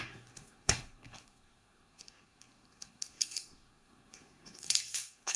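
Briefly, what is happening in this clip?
Smartphone parts being handled on a wooden tabletop: irregular sharp clicks and taps of plastic and metal, with light rustling between them.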